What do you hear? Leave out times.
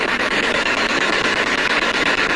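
P-SB7 spirit box scanning radio stations and played through a portable speaker.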